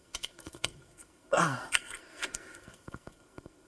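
Scattered metal clicks and scrapes of a screwdriver prying between a brake caliper and its rotor, with the caliper barely budging. A short grunt of effort, falling in pitch, comes about one and a half seconds in.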